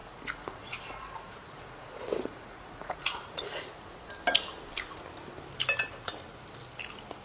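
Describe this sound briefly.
Metal spoon and fork clinking and scraping on a ceramic plate of rice in irregular sharp clicks, with chewing close to a clip-on microphone.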